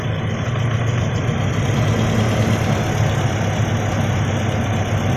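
Toyota Kijang Innova four-cylinder VVT-i petrol engine idling with a steady low hum. The engine has a misfire that makes it idle unevenly and shake.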